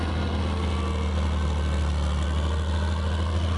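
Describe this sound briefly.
Caterpillar 633 elevating scraper's diesel engine running loudly and steadily with a deep, unbroken note as the machine works the dirt.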